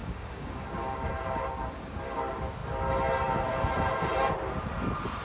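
Train horn blowing for about four seconds, broken into a few long blasts, over the low rumble of passing electric trains. Near the end the rush of an approaching Amtrak Acela builds.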